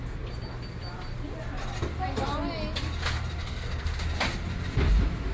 Ln., Zhulin Rd., Yonghe Dist., New Taipei City - Checkout
Checkout, Sony PCM D50 + Soundman OKM II
29 September, ~13:00